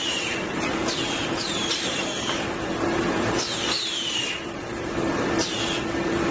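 Plywood DD edge-trimming saw line running: a steady machine noise with a constant hum that cuts off near the end, and several short high whistles that fall in pitch.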